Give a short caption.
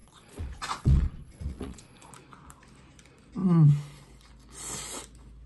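A person biting into and chewing a burger.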